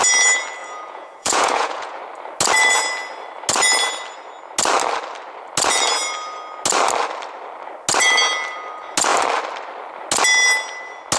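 Eleven shots from a Glock 23 .40 S&W pistol, fired at a steady pace of about one a second, the pistol cycling every time with snow packed into its slide. Each shot is followed by a ringing metallic tone, as of a steel target being hit.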